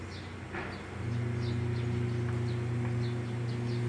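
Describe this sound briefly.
Steady low machine hum with a few overtones.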